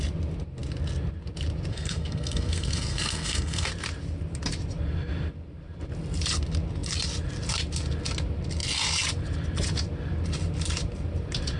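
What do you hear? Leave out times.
Green painter's masking tape being peeled off a freshly painted guitar body, with tearing and crackling and the crinkle of loose tape and masking paper.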